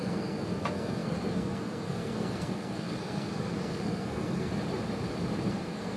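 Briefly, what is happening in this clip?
Steady cabin noise inside an Airbus A380 airliner in flight: an even, low rumble of engines and airflow, with a couple of faint clicks.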